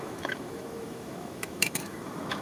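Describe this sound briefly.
Scissors snipping through the roots of a small bonsai root ball: a series of short sharp clicks.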